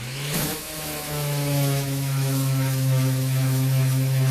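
Skil electric dual-action (random orbital) sander switching on, its pitch rising for about a second as it comes up to speed, then running steady while it scuffs a sheet of 14-gauge steel.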